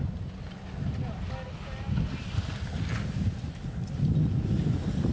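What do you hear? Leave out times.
Wind buffeting the camera microphone on a chairlift ride, over a steady low hum.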